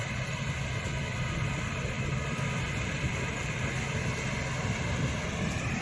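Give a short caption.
Combine harvester running while cutting sunflowers: a steady engine drone under a whine from the threshing machinery.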